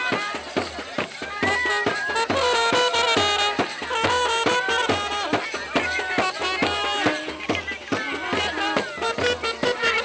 Ghats of Varanasi, Ghasi Tola, Varanasi, Uttar Pradesh, Indien - wedding procession
The recording catches a wedding procession late in the evening on the banks of the Ganges.
A generator was carried for the electric light decoration.
12 February, 22:31